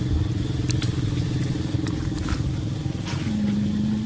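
Steady low drone of a motor vehicle engine running, with a few faint clicks; about three and a half seconds in, a low steady tone joins it for about a second.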